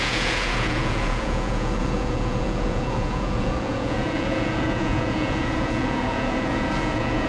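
Paris Métro train running: a loud, steady low rumble with several steady tones over it, and a burst of hiss at the start that fades away.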